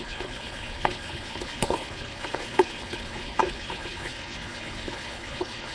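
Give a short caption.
A plastic blender jar of thick dressing being tipped and scraped out over a glass bowl.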